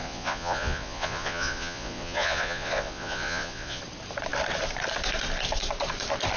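A puppy's claws clicking and tapping on a hardwood floor as it moves about, a few scattered taps at first, then a quick run of clicks from about halfway through.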